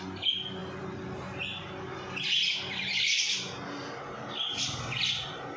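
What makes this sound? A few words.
budgerigar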